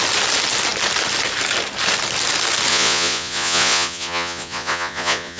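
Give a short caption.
Clear plastic bag packed with small plastic packets of diamond-painting drills crinkling as it is handled and rummaged through.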